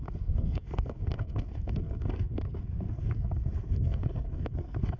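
Wind rumbling on the microphone, with many irregular clicks and knocks throughout.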